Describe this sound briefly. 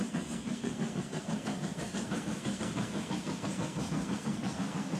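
Steam locomotive approaching with a passenger train, its rapid, even exhaust beats growing steadily louder.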